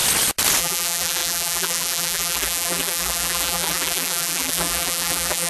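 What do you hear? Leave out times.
Steady hiss with frequent small clicks and crackles: the sped-up working sounds of a craft knife cutting a Depron foam sheet along a metal straight edge.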